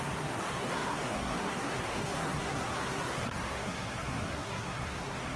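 Rushing water of a fast-flowing, silty mountain river: a steady, even rush with no distinct splashes.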